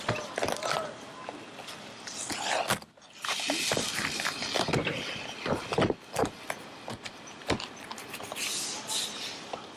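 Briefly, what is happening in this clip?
Gloved hands working a peel-and-stick modified bitumen base sheet against a wall: crinkling of its plastic release film as it is peeled, with rubbing and scraping on the sheet. Irregular rustles and clicks.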